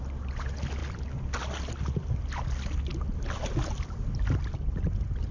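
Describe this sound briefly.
Double-bladed kayak paddle dipping and splashing with each stroke, water washing along the sea kayak's hull, over a steady low rumble of wind on the microphone.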